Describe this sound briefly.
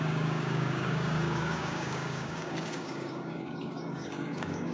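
Small motorcycle engine running steadily.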